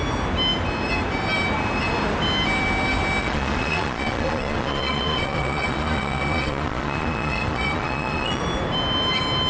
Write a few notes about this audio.
Buskers, Sony ECM-MS907, Sony Hi-MD MZ-RH1